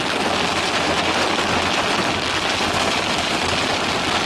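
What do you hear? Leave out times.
Heavy rain falling on a car's roof and windshield, heard from inside the moving car: a steady, dense hiss with a faint low hum underneath.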